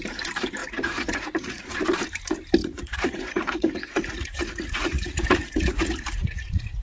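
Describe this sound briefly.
Lime slurry for Bordeaux mixture being stirred with a wooden stick in a plastic jar: sloshing liquid with many quick knocks and scrapes of the stick against the jar.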